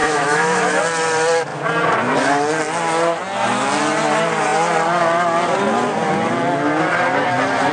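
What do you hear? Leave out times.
Several autocross cars' engines revving on a dirt track, their pitch rising and falling as they accelerate and lift off, with crowd voices mixed in.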